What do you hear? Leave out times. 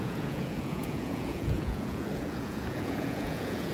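Rocky creek rushing and splashing over boulders and down a small cascade: a steady wash of running water that grows gradually louder.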